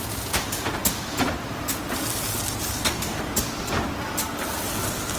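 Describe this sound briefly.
CHOVYTING CW-800HCB isothermal bag cutting machine running.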